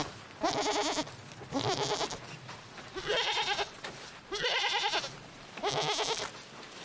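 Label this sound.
goat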